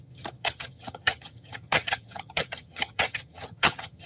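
A tarot card deck being shuffled by hand: an uneven run of sharp card snaps and flicks, several a second.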